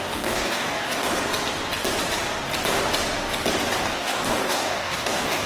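Feet repeatedly tapping and landing on a gym floor during knee skips, a run of quick light thuds.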